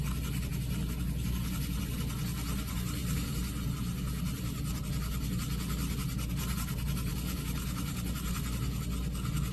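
Coloured pencil rubbed softly over fabric in small circular strokes, a faint continuous scratching over a steady low hum.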